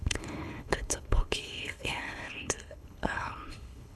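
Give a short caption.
A woman whispering into a close microphone, in short phrases separated by brief pauses.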